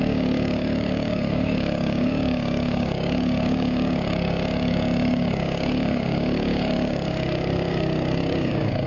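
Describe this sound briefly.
ATV engine running under way on a dirt trail, its pitch rising and falling with the throttle as the rider speeds up and slows down.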